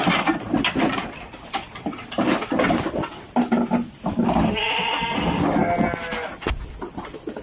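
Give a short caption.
Goats in a wooden pen bleating several times, each call a quavering, wavering bleat, with scattered knocks between the calls.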